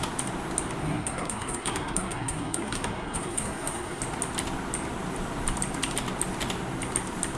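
Typing on a computer keyboard: an irregular run of quick key clicks as a sentence is typed.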